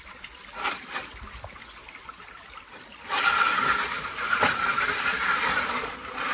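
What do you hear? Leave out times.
Radio-controlled off-road car's motor and drivetrain whining in short bursts of throttle as it crawls over creek-bed rocks.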